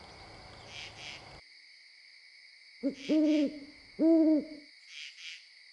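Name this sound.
owl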